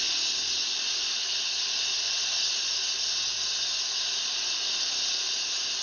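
DFB HG 3/4 rack steam locomotive standing with steam blowing off from the top of its boiler: a steady, loud, high-pitched hiss.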